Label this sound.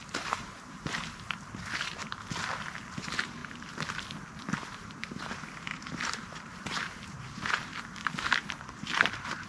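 footsteps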